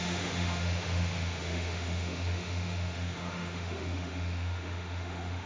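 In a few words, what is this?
train engine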